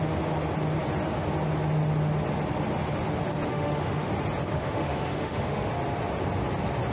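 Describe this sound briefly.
City bus heard from inside the passenger cabin while driving: the engine and drivetrain hum steadily over road noise.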